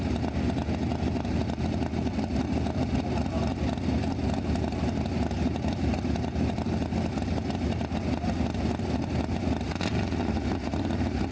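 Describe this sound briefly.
Two drag-racing motorcycles, one a Harley-style V-twin, run at the starting line.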